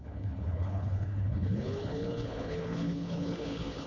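A race buggy's engine running at the start line, then about one and a half seconds in revving sharply up to a high, steady note as the buggy launches. A hiss of spinning tires and thrown dirt comes in with the launch.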